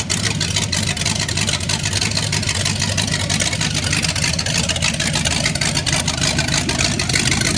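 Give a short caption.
Chrysler 318 small-block V8 with a 340 camshaft and Edelbrock 500 carburettor on a single-plane intake, on its first start after a rebuild.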